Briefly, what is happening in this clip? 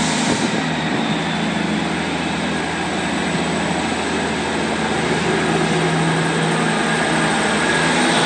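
Class 158 diesel multiple unit's underfloor diesel engines running, with two short hisses of air from the train's brakes.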